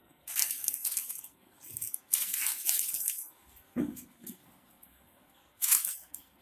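Handling noises: several bursts of rustling and crinkling as a plastic flour packet is handled over newspaper, with a soft thump about three and a half seconds in.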